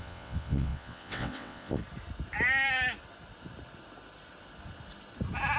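Sheep bleating twice during shearing: a wavering bleat a little under two and a half seconds in, then a second, steadier bleat near the end.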